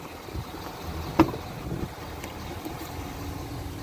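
Rear door latch of a 2019 Ford F-450 pickup clicking open about one and a half seconds in, with a smaller knock about half a second later, over a low steady rumble.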